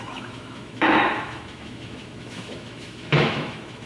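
A Bialetti stovetop espresso maker and coffee things being handled at the stove: two short sudden sounds about two seconds apart, each fading over about a second.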